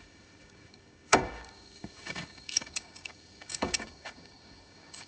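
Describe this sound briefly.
Hand tools and plastic tubing being handled at a plastic tank.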